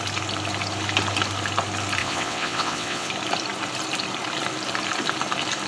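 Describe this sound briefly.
Boneless chicken pieces frying in hot oil in a wok: a steady sizzle dotted with small crackles and pops.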